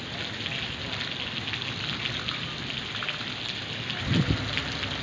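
Steady rain falling and pattering, a dense haze of small drop ticks. A brief low thump a little before four and a half seconds in stands out as the loudest moment.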